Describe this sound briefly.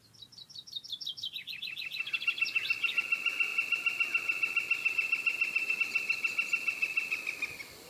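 Northern flicker giving its long call.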